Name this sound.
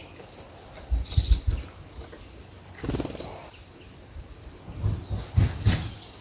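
songbird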